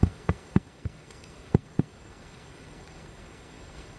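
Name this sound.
digging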